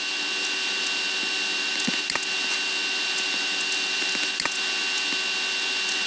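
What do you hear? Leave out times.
Computer mouse clicking.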